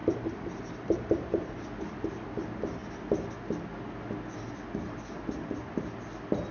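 Marker pen writing on a whiteboard: faint, short, irregular strokes and taps as an equation is written out, easing off near the end.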